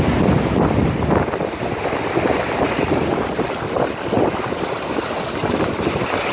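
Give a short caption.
Cars driving through deep king-tide floodwater on a street, the water sloshing and splashing in their wakes, with wind buffeting the microphone.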